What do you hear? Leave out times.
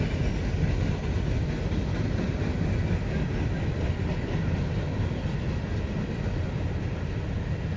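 Empty coal hopper cars rolling past on the rails: a steady low rumble of wheels on track with some clickety-clack.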